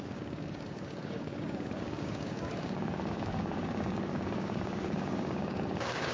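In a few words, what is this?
boat engine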